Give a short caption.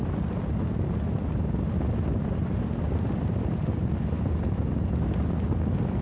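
Steady rush of wind on the microphone of a phone carried on a moving motorcycle, with the motorcycle running underneath it.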